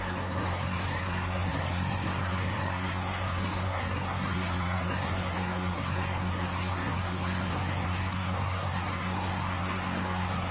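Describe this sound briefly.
Heavy diesel machinery running steadily: a Caterpillar 330D hydraulic excavator's engine droning under work, with no distinct knocks or impacts.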